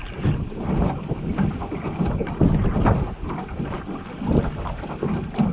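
Wind buffeting the microphone in uneven gusts, with small waves lapping and slapping against the hull of a small open boat.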